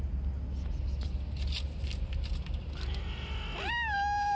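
Cats yowling at each other: a long drawn-out yowl begins about three and a half seconds in, pitched and slowly sagging, after the tail of an earlier one at the start. It is the angry yowling of a territorial standoff between cats.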